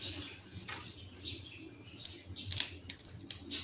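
Grilled shrimp being peeled by hand: the shell crackling and snapping off in a run of small sharp clicks. The clicks come mostly in the second half, with soft rustling before them.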